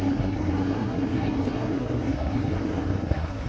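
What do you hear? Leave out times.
Golf cart driving along.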